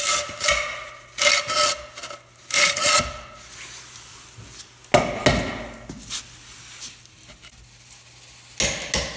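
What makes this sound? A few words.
torque wrench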